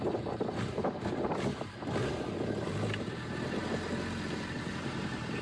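Racing sport motorcycle's engine idling steadily, with rustling and a few knocks in the first two seconds.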